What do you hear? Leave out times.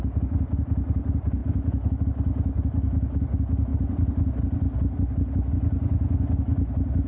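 Ducati Monster 796's air-cooled L-twin engine idling steadily at a standstill, with an even low pulse.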